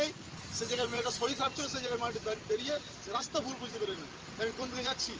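A man speaking, over a steady hum of street and traffic noise.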